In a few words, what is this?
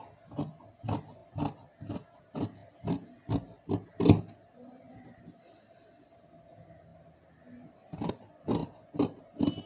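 scissors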